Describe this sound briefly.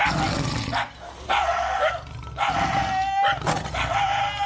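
A dog barking repeatedly, some of the barks drawn out into short yelps.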